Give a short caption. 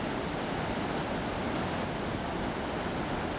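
River cascade rushing over granite rock, a loud, steady rush of water noise.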